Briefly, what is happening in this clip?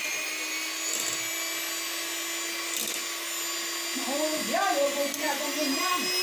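Electric hand mixer running steadily with its beaters whisking a cream mixture for ice cream in a bowl. It gives a constant motor whine.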